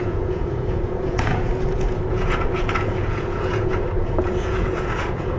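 Wooden stirring stick working through a slurry of silver chloride and iron wires in a plastic bucket, making soft scrapes and light taps against the bucket and wires, with a faint steady hum underneath.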